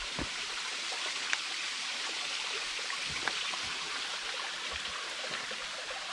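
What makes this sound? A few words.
stream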